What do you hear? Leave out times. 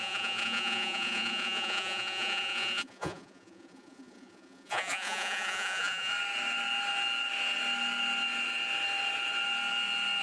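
Variable-speed electric buffer running steadily with a motor whine as its pad polishes a car's painted hood to buff out a scratch.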